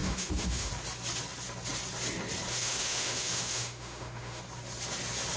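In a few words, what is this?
plastic glove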